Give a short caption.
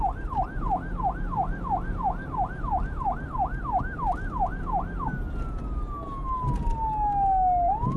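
Police car siren switching between a fast yelp, many quick up-and-down sweeps, and a slower wail that glides down and back up. The pattern runs yelp, wail, yelp, a longer wail, yelp again.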